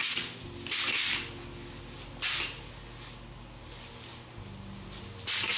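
Short swishing noises as long hair is lifted and handled during crimping with a hot crimping iron: a few in the first three seconds, one more near the end, over a faint steady hum.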